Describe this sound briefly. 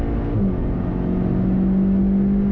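VW Golf 7.5 GTI TCR's turbocharged 2.0-litre four-cylinder engine heard from inside the car at track speed, its pitch climbing under acceleration, dropping under braking and stepping at gear changes, over steady tyre and wind noise.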